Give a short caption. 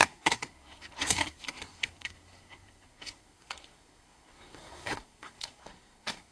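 Plastic case of a Lenovo IdeaPad S145 laptop being handled: irregular clicks and knocks as the lid is closed and the machine is turned over on a work mat.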